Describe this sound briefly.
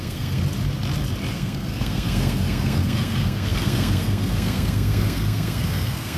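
Boat engine running with a steady low rumble under the churning of its wake, with wind buffeting the microphone.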